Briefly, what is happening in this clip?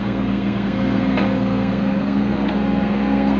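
Komatsu PC120 excavator's diesel engine running steadily, heard from inside the cab, its note swelling and easing in stretches as the hydraulics work the boom and bucket. Occasional short knocks and clunks sound over it.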